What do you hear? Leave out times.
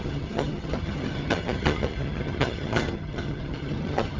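A passenger train hauled by a ChS4T electric locomotive passing close by, its wheels rumbling steadily and clicking over the rail joints in quick succession as the coaches roll past.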